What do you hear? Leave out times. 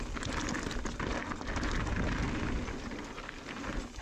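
Mountain bike tyres rolling fast over a loose slate-and-stone trail, with stones crunching and clicking under the wheels and wind buffeting the action camera's microphone.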